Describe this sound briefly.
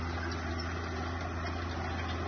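Old Komatsu bulldozer's diesel engine running steadily with a deep drone while the machine works dirt.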